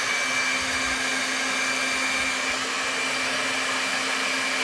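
Handheld hair dryer running steadily on hot, blowing air onto a section of hair held up on a round brush. It makes an even rush of air with a steady low hum and a thin high whine.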